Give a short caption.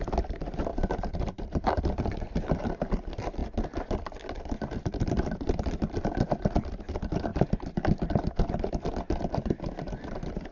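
A pink ridged plastic ring toy handled close to the microphones: squeezed, twisted and tapped by fingers, making a dense run of quick crackly clicks and taps.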